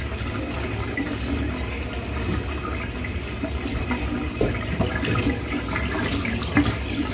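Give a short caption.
Kitchen tap running into a stainless-steel sink while raw ribs are rinsed by hand, with scattered light knocks and splashes.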